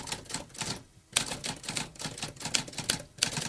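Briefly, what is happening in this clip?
Typewriter typing.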